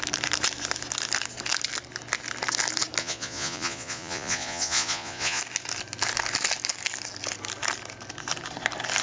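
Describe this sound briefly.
Foil trading-card packs being ripped open and crumpled by hand: continuous, irregular crinkling and crackling of the wrappers.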